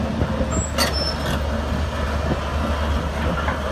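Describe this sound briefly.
Diesel engine of a Daewoo 220 crawler excavator running steadily under hydraulic work, with several sharp metallic clanks and knocks.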